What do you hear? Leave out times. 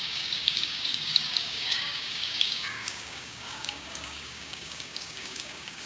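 Rain falling steadily on leaves and roofs, a dense crackling patter.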